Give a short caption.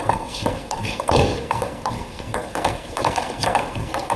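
Table tennis rally: the ball clicking in an irregular series off the table and the paddles.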